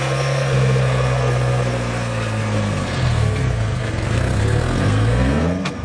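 Rock-crawler buggy engine working hard under load as it climbs over a boulder. It holds steady revs at first, then revs up and down in a series of short blips. A few sharp knocks come near the end as the buggy lurches over the rock.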